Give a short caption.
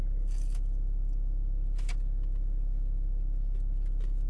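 Steady low rumble inside a car, with a few short crackles and clicks from crisp fried chicken being bitten and chewed and a cardboard food box being handled.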